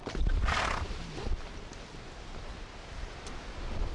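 Wind and movement noise rumbling on the camera's microphone during a ride on horseback, with a short breathy rush about half a second in and a few faint clicks.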